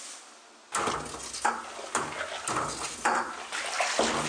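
Milky makgeolli (rice wine) mash splashing and sloshing in repeated strokes about twice a second, starting about half a second in, over a low steady hum.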